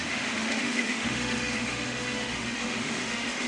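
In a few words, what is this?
lathe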